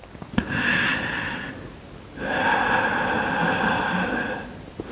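A woman's slow, audible breathing: a short breath about half a second in, then a longer one of about two seconds.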